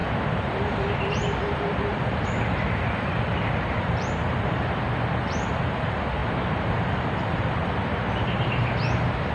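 Forest ambience: a steady hiss of background noise, with a bird giving short, high, rising chirps about once a second. A brief run of low, evenly spaced notes comes about half a second in.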